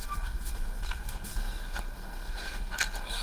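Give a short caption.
Clicks and handling noises as a spoon scoops cheese dip from a jar onto tacos, over a steady low hum.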